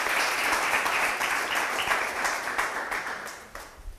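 Congregation applauding, the many hand claps thinning out and dying away near the end.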